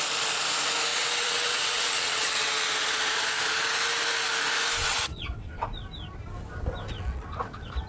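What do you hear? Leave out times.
Electric angle grinder running with its disc grinding the edge of a spring-steel knife blade: a steady high motor whine over a grinding hiss.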